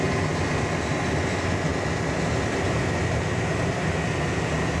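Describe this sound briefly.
John Deere 9230 four-wheel-drive tractor running steadily under load, heard from inside the cab as it pulls a Flexi-Coil air drill.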